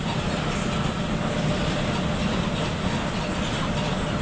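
Steady cabin noise of a coach bus cruising on a wet highway: a low engine drone under the hiss of tyres on the rain-soaked road.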